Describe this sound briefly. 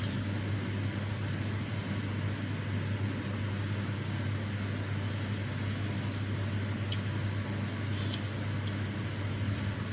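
Eating sounds: a wooden spoon and wooden chopsticks clicking against a glass bowl, and the slurping of spicy broth and enoki mushroom strands, with scattered sharp clicks. A steady low hum runs underneath.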